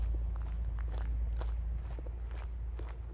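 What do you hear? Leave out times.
Footsteps of a person walking at a steady pace on a woodland dirt path, heard through a handheld phone's microphone.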